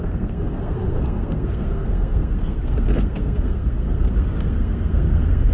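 City street noise: a low rumble of road traffic mixed with wind buffeting the microphone, slowly getting louder toward the end.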